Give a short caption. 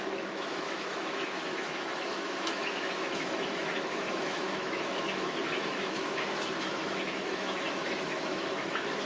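Red gravy bubbling in a wok over a high gas flame, against steady kitchen noise.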